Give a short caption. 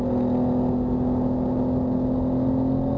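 Toyota GT86's 2.0-litre FA20 flat-four engine heard from inside the cabin under hard track driving.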